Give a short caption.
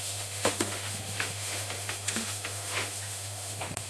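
Kitchen faucet spraying water onto a metal LED lamp housing in a stainless steel sink while it is scrubbed with a sponge, with frequent knocks and scrapes of metal against the sink. A steady low hum runs underneath.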